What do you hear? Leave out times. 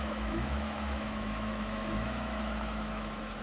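Opel Tigra's four-cylinder petrol engine idling steadily.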